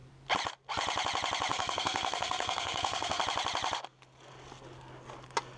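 STG 44 airsoft electric rifle firing: a short burst, a brief pause, then a sustained full-auto burst of about three seconds, the gearbox cycling rapidly and evenly before cutting off abruptly. A single sharp click follows about a second and a half later.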